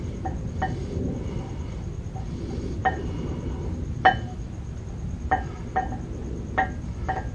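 Short, sharp metallic clinks from a hand wrench working on the brake caliper bolts as they are backed out, about eight at irregular intervals, each ringing briefly. A low steady rumble runs underneath.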